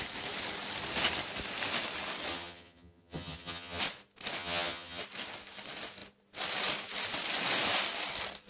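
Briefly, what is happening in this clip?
Thin plastic carrier bag rustling and crinkling in long loud bursts, with a few short breaks, as a cat inside it squirms and the bag is pulled about.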